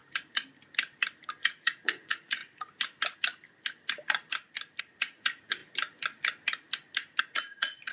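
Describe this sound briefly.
Raw eggs beaten by hand with a fork in a ceramic bowl.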